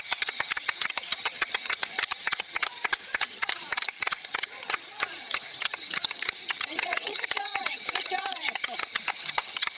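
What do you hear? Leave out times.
Footsteps of many runners slapping the asphalt as a pack passes close by, a fast, irregular patter of sharp steps. Voices are heard under them.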